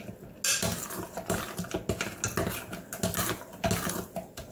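A fork stirring thick pancake batter in a glass mixing bowl, clicking and scraping against the glass in quick, irregular taps.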